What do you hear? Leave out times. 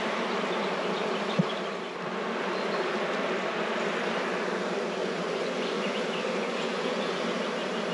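Honeybees buzzing steadily over an opened Langstroth hive box full of bees.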